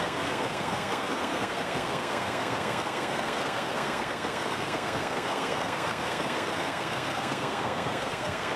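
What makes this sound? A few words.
stream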